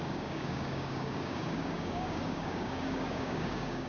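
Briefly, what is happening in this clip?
Yamaha 242 Limited jet boat running at speed, a steady engine hum over the rush of its wake.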